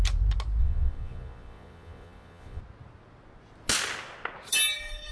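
A single shot from a Vudoo V22 .22 LR rimfire rifle, a sharp crack. Under a second later a steel gong target rings with a clear metallic tone that fades over about a second: a hit downrange. A low rumble comes before the shot.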